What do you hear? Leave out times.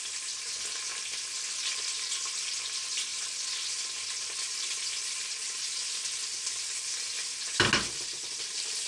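Sliced onions hitting hot oil and whole spices in a pressure cooker and frying.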